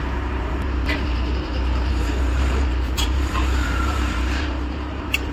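Steady low background rumble, with a few faint light taps of a steel rule and square against the perforated steel cable tray as the marking is drawn.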